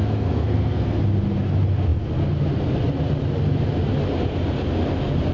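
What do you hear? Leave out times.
Steady engine and road noise inside the passenger cabin of a moving Scania K420 coach, a Marcopolo Paradiso 1800DD double-decker: a constant low hum with tyre rumble.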